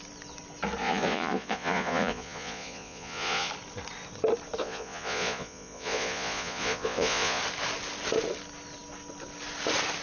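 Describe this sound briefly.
Chicken feed being handled: mixed grain scooped by hand in a plastic bucket and poured from a plastic bag, heard as irregular rustling and pouring, over a steady high-pitched insect drone.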